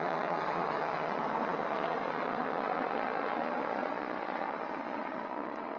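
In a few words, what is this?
aircraft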